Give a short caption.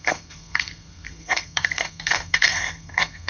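Pressed highlighter powder being scraped and crumbled out of its plastic pan with a thin stick: irregular dry crunching and scratching, with crumbs falling.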